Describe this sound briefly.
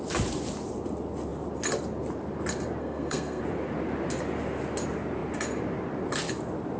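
Dry twigs and brush snapping and crackling as someone moves and works among fallen branches in snow: about eight sharp, irregular cracks.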